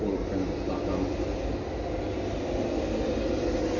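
Electric RC drift car with a brushless motor running: a thin high motor whine rising and falling with the throttle, over a steady low hum.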